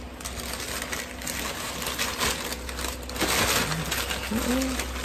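Plastic and foil food packets crinkling as they are handled and packed into a pouch, loudest about three and a half seconds in.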